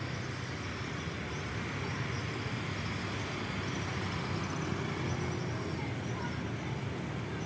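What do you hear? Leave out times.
Steady hum of road traffic, with no single vehicle standing out.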